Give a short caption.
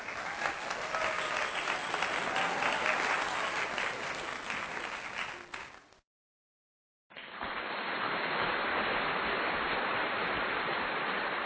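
Hot oil sizzling as pakoras deep-fry in a wok.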